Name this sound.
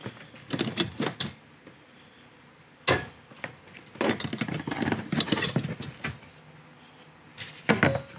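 lock ring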